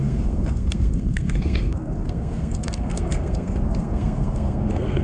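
Close handling noise as hands unhook a small crappie from a jig: a scatter of small clicks and crackles over a steady low rumble.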